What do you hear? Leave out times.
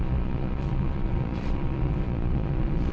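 Low-floor Flexity Outlook streetcar running along its track: a steady low rumble of wheels on rails with a faint steady electric whine.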